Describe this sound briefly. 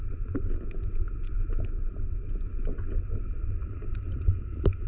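Water moving around a camera held underwater: a steady low rumble with scattered sharp clicks throughout.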